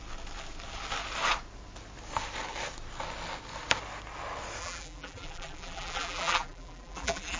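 Old cotton wadding being pulled and torn out of a vintage table lighter's fuel chamber: faint tearing and rustling in about five short pulls, with a sharp click about three and a half seconds in.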